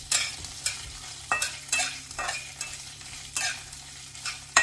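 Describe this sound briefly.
Metal spatula scraping and tapping against a kadhai as dried red chillies, chana dal, urad dal and curry leaves are stirred and fried in a little oil, with a faint sizzle.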